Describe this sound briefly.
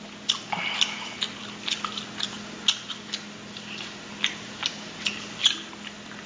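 King crab leg shells cracking and snapping as they are broken open by hand, with many sharp clicks and a fork scraping out the meat, mixed with wet chewing.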